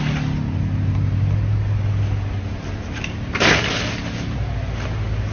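A dead tree branch is dropped onto the ground about three seconds in, giving one short crash with crackling. A low steady hum runs underneath.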